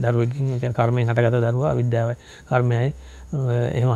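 A man speaking Sinhala in connected phrases, pausing briefly twice, with a faint steady high-pitched trill underneath.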